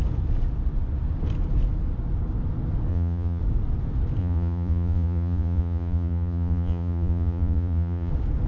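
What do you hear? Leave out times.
Car on the move.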